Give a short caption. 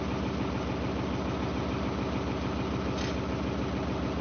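Beko washing machine on a fast spin: a loud, steady drone of motor and drum with a fast regular beat and a few faint clicks.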